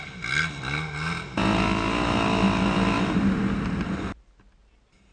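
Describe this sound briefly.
Sport quad (ATV) engines revving, the pitch rising and falling in short blips.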